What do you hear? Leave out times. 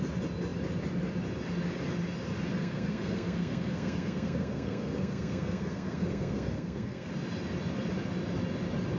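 Covered hopper cars of a CN sand train rolling steadily past, their steel wheels running over the rails.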